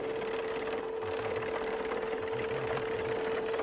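Small electric motor of a radio-controlled Bruder Massey Ferguson toy tractor whining at a steady pitch as it drives, with its tyres crunching over gravel.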